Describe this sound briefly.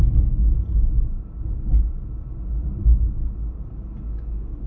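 Car driving on a road: a low, steady rumble of engine and tyre noise that swells and eases, with a few brief knocks.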